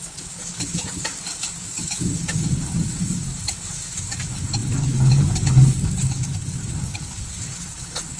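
Ginger, garlic, onion and lemongrass sautéing in oil in a steel wok: a steady sizzle with many short clicks and scrapes of a metal spatula stirring against the pan. A low rumble swells in the middle and fades again.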